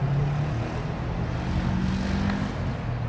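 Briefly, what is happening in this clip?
Beech C90A King Air's twin Pratt & Whitney PT6A turboprops on landing approach: a steady low drone of engines and propellers.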